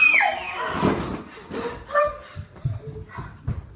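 Girls' high-pitched squeals and shrieks, loudest in the first second, trailing off into shorter, quieter yelps with a few low thumps.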